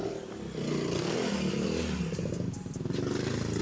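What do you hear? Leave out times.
A Honda CRF150R dirt bike's four-stroke single-cylinder engine being ridden hard. The revs climb and drop over and over, with several sharp bursts of throttle.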